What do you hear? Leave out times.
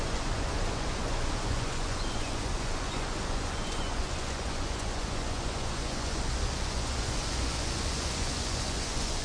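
A steady wash of noise like rain or rushing water.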